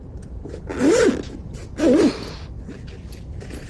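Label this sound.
zipper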